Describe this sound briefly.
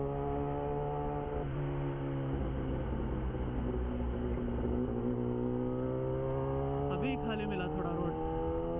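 Kawasaki ZX-10R's inline-four engine through an SC Project CRT aftermarket exhaust, under way on the road.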